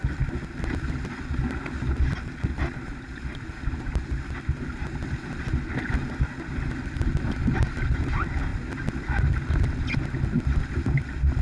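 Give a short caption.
Wind buffeting the microphone and water rushing and splashing along the hull of a heeled racing sailboat sailing upwind.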